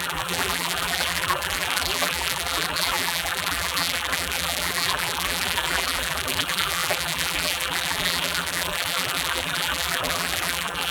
Soundscapes > Urban
2025 04 22 13h07 Gergueil Rain XY
Subject : Garden ambience of rain in Gergueil. Date YMD : 2025 04 22 13h07 Location : Gergueil France. Hardware : Zoom H2n XY mode. Weather : Raining, little to no wind. Processing : Trimmed and Normalized in Audacity.
Zoom, outdoor, Xy, April, raining, cote-dor, Rain, H2n, Gergueil, 2025, ambience